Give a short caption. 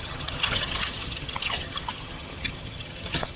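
Choppy water lapping against the plastic hull of a Hobie Outback kayak, with wind rumbling on the microphone.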